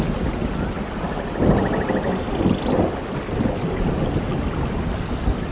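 Rain and thunder ambience: a steady rain hiss with low rumbles of thunder swelling about one and a half and two and a half seconds in.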